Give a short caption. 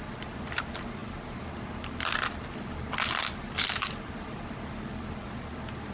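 Handling noise from a metal tin of .22 airgun pellets turned in the fingers.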